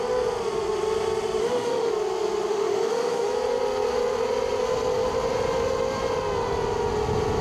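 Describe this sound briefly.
A hexacopter's six brushless motors and propellers whining in flight.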